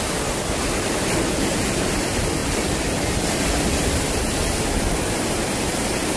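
Sea surf breaking and washing over the rocks of a boulder seawall, a steady rushing noise.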